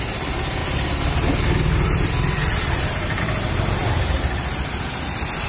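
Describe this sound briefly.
A pressure washer's high-pressure water jet spraying a car's muddy bodywork and wheel arch: a steady spray over a low rumble.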